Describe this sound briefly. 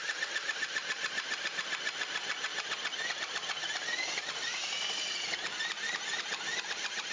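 Duplex N10K electric nibbler switched on.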